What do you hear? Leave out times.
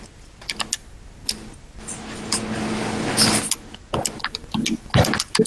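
Scattered sharp clicks of keys being tapped, a few at a time with pauses between, as when working out a calculation.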